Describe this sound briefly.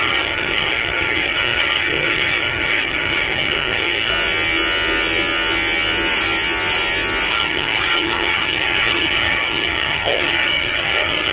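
Electric hair clippers running with a steady buzz as they are worked through short hair.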